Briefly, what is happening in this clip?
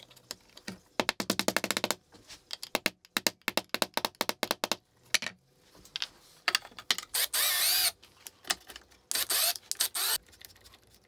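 Scattered metallic clicks, ticks and rattles of hand work on machine screws with an Allen key and tools on a metal-strewn bench.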